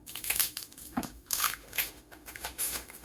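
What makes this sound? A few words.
crab eating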